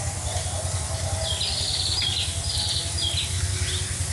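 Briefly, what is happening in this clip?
Outdoor ambience with bird calls.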